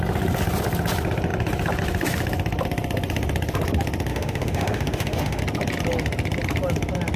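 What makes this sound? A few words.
boat engine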